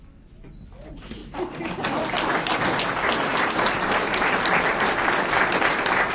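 Audience applauding. It starts about one and a half seconds in, builds quickly and holds as dense, loud clapping.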